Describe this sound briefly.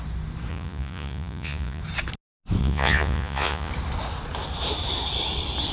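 Onboard sound of an Arrma Typhon 6S BLX RC truggy running over grass: loud wind and rattle with its brushless motor's whine rising and falling, and sharp knocks as it bounces and lands.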